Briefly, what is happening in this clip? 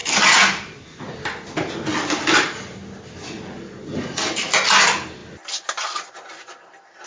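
Hand trowel scraping and clicking against a plastic bucket and masonry as wet mix is scooped up and spread.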